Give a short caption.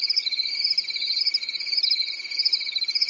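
Night-time chorus of calling crickets and frogs: a steady, fast, even trill with a higher wavering trill above it, running unbroken.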